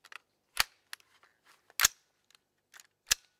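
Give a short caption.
A few sharp clicks from handling the AR-15.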